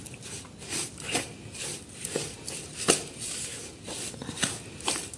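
Metal ladle stirring a dry, grainy gujiya filling of mawa, roasted semolina, grated coconut and dry fruits in a stainless steel bowl: faint, irregular scraping and gritty rustling strokes.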